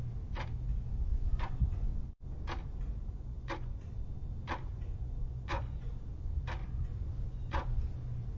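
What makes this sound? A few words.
clock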